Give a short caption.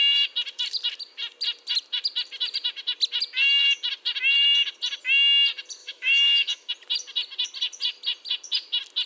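Red-breasted nuthatch calling: a long series of short, high, nasal tin-trumpet notes, louder single calls mixed with quick runs of softer notes.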